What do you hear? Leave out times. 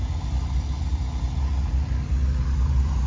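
A steady, low, even engine rumble, unchanging throughout.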